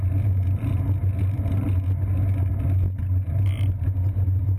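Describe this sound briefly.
Loud, steady low rumble of wind and road vibration on a bicycle seat-post-mounted GoPro Hero 2 action camera while riding through city traffic, with a few brief clicks from bumps.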